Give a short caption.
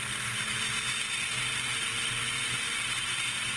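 Sport motorcycle engine running steadily at highway speed, its note shifting slightly up and down a few times, under a constant rush of wind noise.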